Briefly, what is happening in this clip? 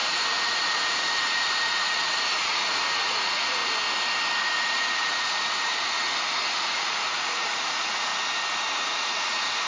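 Electric leaf blower running steadily: a constant rush of air with a steady whine from its fan and motor.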